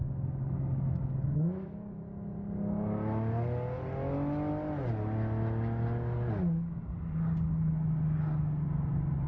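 Infiniti G37's V6 engine accelerating, heard from inside the cabin: the revs climb, drop sharply twice, about four and a half and six and a half seconds in, as the automatic shifts up, then hold steady.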